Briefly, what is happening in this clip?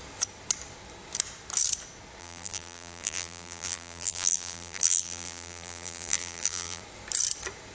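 Half-inch hand ratchet clicking in short, irregular runs with sharp metallic clinks as the head-puller studs are wound down onto the head bolts, jacking the aluminium cylinder head of a Jaguar V12 off its block.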